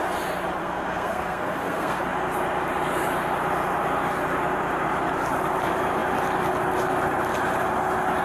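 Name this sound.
truck engine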